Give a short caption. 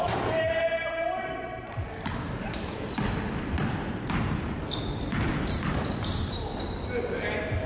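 Live basketball play on a hardwood gym floor: the ball bouncing, sharp sneaker squeaks and players calling out, all echoing in the gymnasium.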